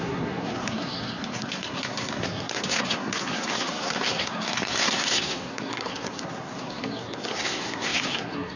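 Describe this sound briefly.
Paper rustling and crinkling in short crackly bursts as a letter is taken from its envelope and unfolded, over steady outdoor background noise.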